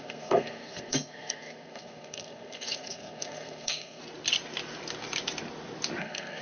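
Scattered clicks and small knocks of a rifle bipod being handled and adjusted, its legs and mount clicking; the two sharpest snaps come about a second in and near four seconds.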